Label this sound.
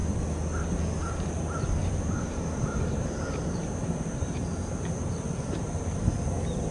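crow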